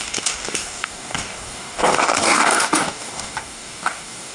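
Rustling and light handling clicks as plush toys are moved over a fleece blanket, with a louder burst of rustling about two seconds in.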